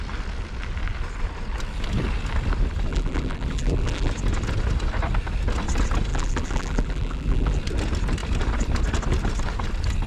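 Mountain bike riding fast down a dirt and gravel trail: wind buffeting the microphone in a steady rumble, tyres rolling over loose gravel, and a stream of small clicks and rattles from the bike over rough ground, busier in the second half.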